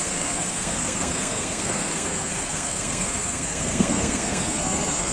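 Waterfall's water rushing in a steady, unbroken roar.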